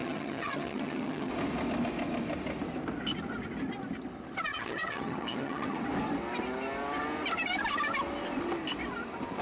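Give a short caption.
Police patrol car's siren wailing in long rising and falling sweeps, heard from inside the cruiser over its engine and road noise during a high-speed pursuit.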